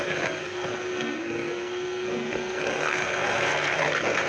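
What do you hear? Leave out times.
Electric hand mixer running steadily, its metal beaters whisking softened butter in a plastic bowl with a rapid rattle against the sides.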